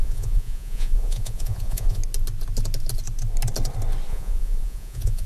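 Typing on a computer keyboard: a quick, irregular run of key clicks, over a low steady hum.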